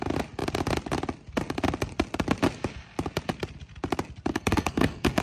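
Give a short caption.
Fireworks show in a dense barrage: aerial shells bursting and crackling in rapid, near-continuous succession, with only a few brief lulls.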